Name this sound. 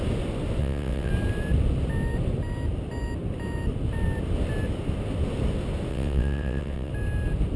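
variometer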